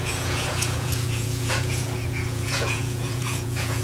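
A baby breathing hard and huffing with effort, over a steady low hum.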